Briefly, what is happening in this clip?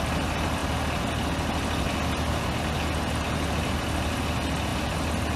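Delivery truck engine idling.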